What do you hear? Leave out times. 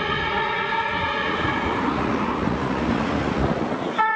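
German two-tone emergency sirens (Martinshorn) sounding together on two ambulances as they drive off.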